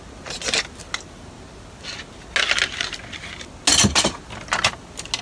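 Loose plastic Lego bricks clattering and clinking as a hand rummages through a heap of them, in several short bursts; the loudest comes about three and a half seconds in.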